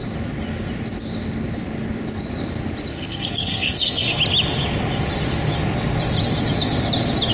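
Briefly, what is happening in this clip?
Wild birds singing.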